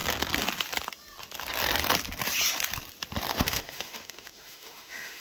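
Plastic wrap on a meat tray crinkling and crackling as a raw steak is pulled free, with many small clicks and rustles. It is busiest in the first four seconds, then dies down to occasional rustles.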